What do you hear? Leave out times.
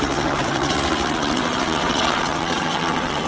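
Robinson R44 helicopter lifting off and passing low overhead: a steady engine-and-rotor drone with rapid rotor chop.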